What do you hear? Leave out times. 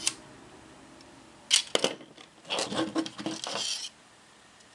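Small metal and plastic parts from a camcorder tape mechanism being handled on a tabletop.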